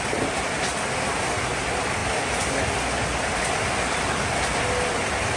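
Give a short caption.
Steady rain falling.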